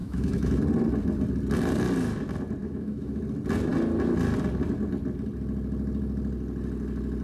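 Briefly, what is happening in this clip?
Yamaha Bolt's 942 cc air-cooled V-twin running loud through a ForceWinder full-system exhaust, revved by hand from idle several times in quick blips.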